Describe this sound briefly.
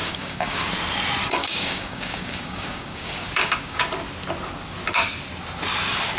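A handful of short metallic clinks and knocks.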